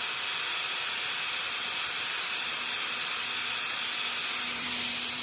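A loud, steady hiss that starts abruptly and cuts off suddenly near the end, with a faint low hum coming in over its second half.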